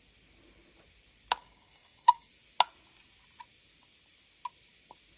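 A metal stir stick clicking against a plastic measuring cup: about seven light, sharp clicks at irregular intervals, the loudest two around the middle.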